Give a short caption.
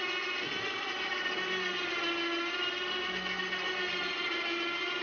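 The motor-driven winch of a homemade crane runs as it hoists a log of about 175 pounds, a steady whine that runs without strain.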